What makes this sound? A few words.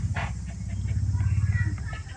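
puppy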